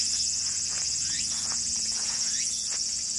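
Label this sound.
insects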